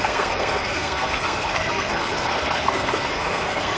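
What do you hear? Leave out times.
Shallow forest stream running steadily, a faint, even trickle of water with no breaks.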